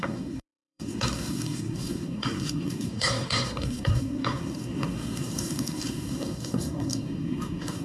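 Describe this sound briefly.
Metal potato masher pressing boiled potatoes in a glass bowl, with irregular clinks and knocks of metal against glass.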